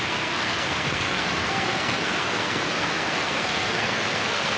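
Steady, even hiss of light rain falling on forest foliage, with one faint tick near the end.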